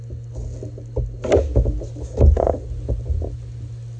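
Handheld ultrasonic welder gun spot-welding an overlapped woven plastic egg belt. From about a second in there is a cluster of short knocks and brief buzzes lasting about two seconds, over a steady low hum.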